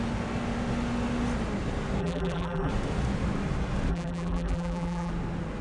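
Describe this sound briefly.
Turbocharged Mazda Miata four-cylinder engine heard from inside the car under 15 PSI boost.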